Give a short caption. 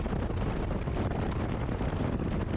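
Steady wind rush buffeting the microphone on a Can-Am Ryker Rally three-wheeler at highway speed, with the bike's engine and road noise running underneath.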